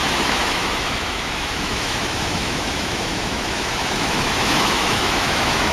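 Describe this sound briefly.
Small waves washing up on a sandy beach.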